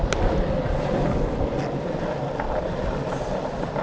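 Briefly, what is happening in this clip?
Pantheon Trip drop-through longboard's wheels rolling over asphalt, a steady rough rumble heard close up from a camera on the board.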